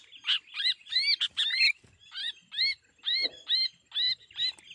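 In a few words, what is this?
bulbul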